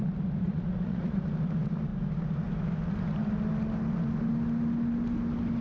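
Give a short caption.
Motorcycle engine running at a steady cruise, heard through heavy wind and road noise on the bike-mounted camera.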